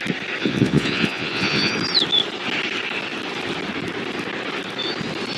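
Irregular low rustling and crackling in a bald eagle nest of sticks and grass as the adult tears food and feeds its chick. Twice, a small bird in the background gives a thin, high whistled call that ends in a quick drop.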